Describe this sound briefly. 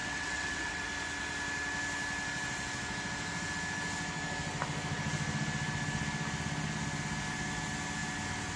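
Hot-air plastic welding gun running steadily, its blower giving a continuous hiss with a steady high whine, while it heats polypropylene welding rod into a tank's corner seam.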